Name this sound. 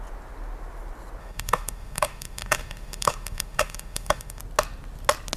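hatchet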